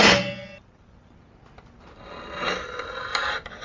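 A single sharp metallic tap on a steel plate that rings briefly, then, about two and a half seconds in, a faint scratching as a steel scribe is drawn across the plate's surface to mark a line.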